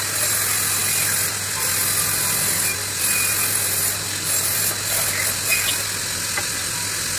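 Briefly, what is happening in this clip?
Large band saw running steadily while an old wooden beam is fed through its blade: a constant motor hum under the hiss of the blade cutting wood.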